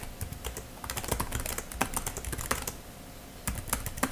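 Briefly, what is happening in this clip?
Typing on a computer keyboard.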